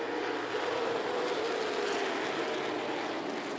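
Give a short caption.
A pack of late model stock car V8 engines running at racing speed, their pitch rising and falling in long sweeps again and again as the cars circle the track.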